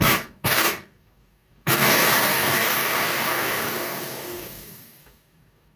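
Nitrous purge valve on a drag car's nitrous kit: two short hisses under a second in, then, about two seconds in, a long hiss that starts at full force and dies away over some three seconds.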